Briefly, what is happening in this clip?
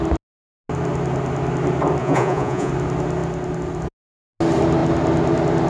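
Steady background hum and hiss of room noise.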